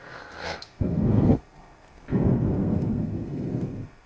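Two bursts of rumbling noise on the microphone, a short one about a second in and a longer one of about a second and a half after it, with a few faint ticks in between.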